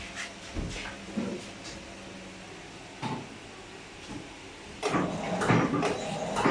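Steady low hum of machinery with scattered light knocks and clicks, then a loud clattering noise starting about four and a half seconds in and lasting about two seconds.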